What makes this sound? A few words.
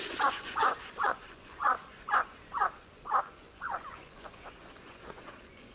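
pig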